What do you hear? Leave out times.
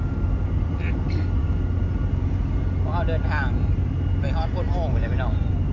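Steady low road and engine rumble inside a moving vehicle's cabin.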